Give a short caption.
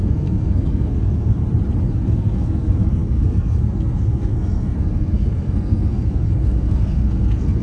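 Cabin rumble of a Boeing 787 rolling down the runway after touchdown: a loud, steady low rumble that slowly fades as the airliner slows.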